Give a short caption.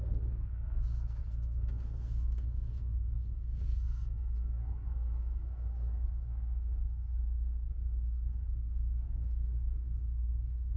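Steady low running rumble of a Kintetsu Hinotori electric train, heard from inside its passenger cabin while it travels.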